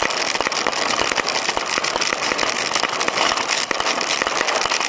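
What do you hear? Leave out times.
Fireworks firing at close range from the launch site: a dense, continuous stream of rapid launch pops from multi-shot cakes and comets, with no gap.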